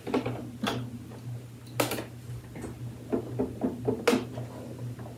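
Domestic sewing machine basting a seam slowly, a soft steady ticking as the needle cycles. Fabric is rustled and slid by hand under the presser foot, with a few sharper clicks.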